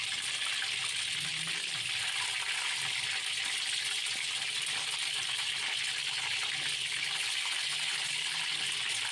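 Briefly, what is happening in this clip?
Chicken pieces deep-frying in hot oil in a wok: a steady sizzle with a few sharp pops.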